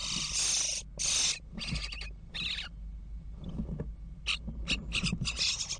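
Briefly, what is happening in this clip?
Common starling nestlings begging in the nest box: harsh, rasping calls in quick bursts.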